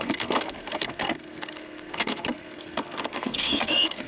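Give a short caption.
Cordless drill-driver backing screws out of a wooden bunk frame, running in repeated short bursts that rise and fall in pitch, with knocks and rattles of the tool and screws between the bursts.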